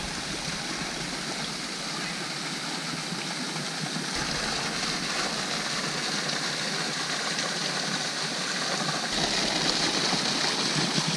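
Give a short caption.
Small waterfall pouring into a natural pool.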